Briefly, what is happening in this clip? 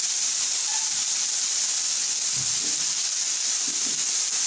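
Vegetables (tomato slices, peppers and mushrooms) sizzling steadily on a hot plancha griddle, with a few faint clicks of metal tongs against the plate as they are turned.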